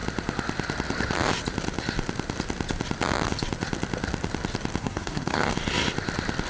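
A boat's engine running at idle, a steady rapid pulse, with a few short hissy bursts of noise about a second and a half, three and five and a half seconds in.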